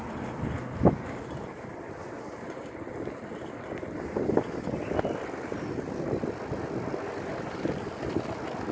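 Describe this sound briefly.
A bicycle ridden along a road, with wind on the microphone and frequent rattles and knocks from the bike over the road surface.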